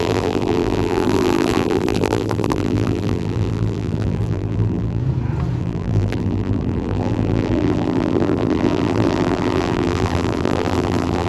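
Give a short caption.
A pack of vintage dirt-track stock cars racing together, their engines running hard. The pitch climbs and falls as the cars drive the straights and lift for the turns.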